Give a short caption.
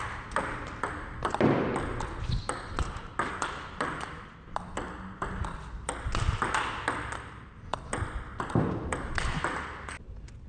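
Table tennis rally in topspin practice: the ball clicks sharply off the rackets and the table in a quick, even back-and-forth.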